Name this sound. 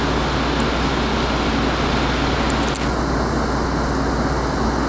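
traffic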